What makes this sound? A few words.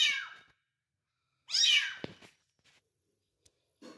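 kitten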